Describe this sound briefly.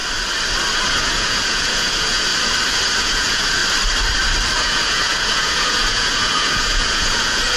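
Steady hiss of an indoor water park: running water and echoing hall noise.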